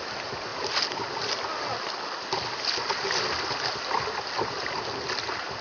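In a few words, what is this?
river rapids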